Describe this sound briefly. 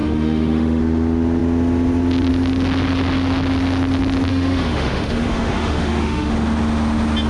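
Motorcycle engine running at road speed under heavy wind noise on the microphone.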